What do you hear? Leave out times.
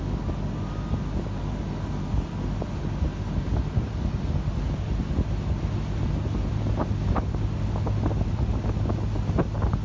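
Abra water taxi's engine running steadily underway with a low drone.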